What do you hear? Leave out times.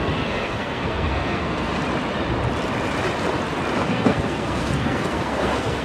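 Sea washing against the rocks just below, with wind buffeting the microphone: a steady rushing noise.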